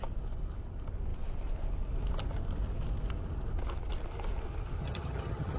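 Wind rumbling on the microphone of a bike-mounted camera riding fast down a dirt trail, with tyres rolling over dirt. Scattered sharp clicks and knocks mark the rough surface.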